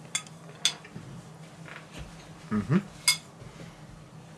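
A metal fork clinks against a ceramic plate twice, then, after a short low vocal sound, the plate is set down with a sharp clink.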